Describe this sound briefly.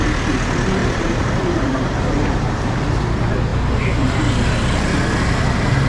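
Busy street ambience: steady traffic noise with scattered voices of passersby.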